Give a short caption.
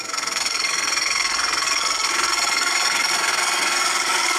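A gouge cutting a spinning Russian olive bowl on a Laguna Revo 12/16 wood lathe: a steady scraping hiss of shavings coming off, with steady tones running through it. It breaks off briefly a few times as the tool is lifted from the wood.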